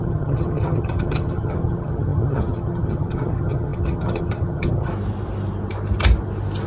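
Scissors snipping fabric: quiet, scattered crisp clicks, a cluster about half a second in and a louder snip about six seconds in.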